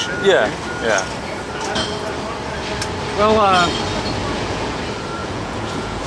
being interviewed by Sam Harnett for KQED program / California report / about field recording and Aporee while recycling beer bottles .. $6.57 received
CA, USA, 25 March 2015